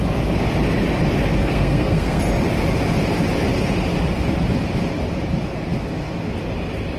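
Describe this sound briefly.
Indian Railways express train pulling into a station platform.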